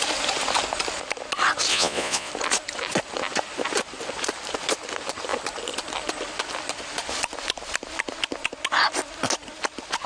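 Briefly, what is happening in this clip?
Close-up wet chewing and lip-smacking.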